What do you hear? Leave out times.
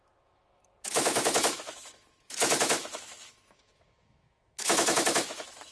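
Turret-mounted PKM 7.62 mm machine gun firing: five short bursts.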